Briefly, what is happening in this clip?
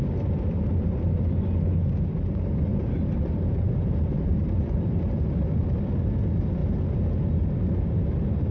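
Airliner cabin noise during the takeoff roll and lift-off: the jet engines at takeoff thrust give a loud, steady low rumble with a faint steady whine.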